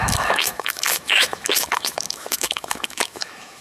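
A quick, irregular run of sharp clicks and crackles close to the microphone. The loudest comes about one and a half seconds in, and they thin out after about three seconds.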